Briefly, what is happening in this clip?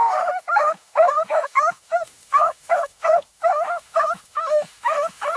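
Several beagles baying on a scent trail, in quick, overlapping yelps that run almost without break.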